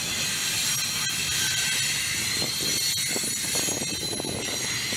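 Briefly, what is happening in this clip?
Double-stack intermodal container train rolling past, steel wheels squealing in several high, steady tones over the rumble of the cars.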